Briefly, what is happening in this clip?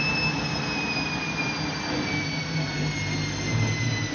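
Front-loading washing machine in its final spin: the motor's high whine holds steady.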